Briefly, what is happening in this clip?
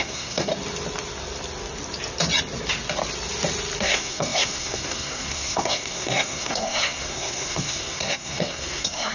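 Chopped onion, bell pepper and garlic sizzling in hot oil in a metal wok, with the spatula scraping and knocking against the pan in quick, irregular strokes as the vegetables are stirred. A faint steady hum sits underneath.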